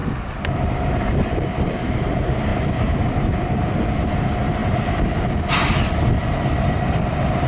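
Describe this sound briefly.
Canadian Pacific diesel locomotive running steadily as it moves a train of tank cars, engine drone over the rumble of wheels on rail.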